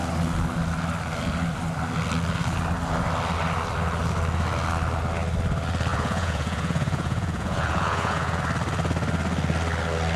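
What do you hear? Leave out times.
Sikorsky S-92A twin-turbine helicopter running on the ground with its main rotor turning: a loud, steady drone of rotor and engines.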